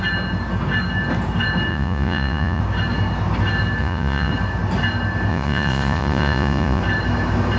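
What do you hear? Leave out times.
CN freight train approaching and passing.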